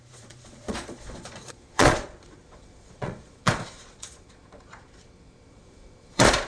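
Raw eggs being smashed by hand against a kitchen countertop: a handful of sharp knocks and cracks, the loudest about one and a half seconds in and again near the end.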